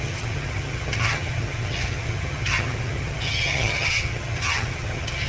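Metal ladle stirring and scraping thick palabok sauce in a large aluminium pan, with a few scrapes about one, two and a half, and three to four seconds in. Under it runs a loud, steady low hum.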